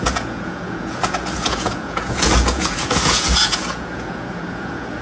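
Packs of 3M Pro Grade sandpaper in card sleeves shuffled in a gloved hand: irregular papery rustles and light clicks, loudest about two and a half seconds in, stopping about three and a half seconds in.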